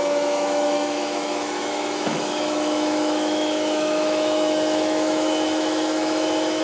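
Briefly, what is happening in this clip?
A steady machine hum with a slowly rising whine.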